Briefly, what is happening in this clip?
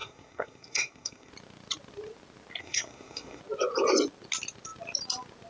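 A spoon clinking against a cut-glass bowl as it scoops up lod, the soft green rice-flour noodles of the Cambodian dessert, in a string of short sharp clinks.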